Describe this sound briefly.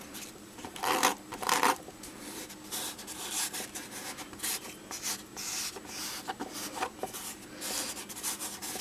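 Hands rubbing and pressing on the fabric back of a small stretched canvas laid face down in wet pour paint.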